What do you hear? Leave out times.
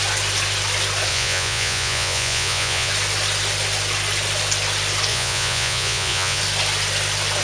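Steady running, trickling water in a koi pond, with a low steady hum underneath.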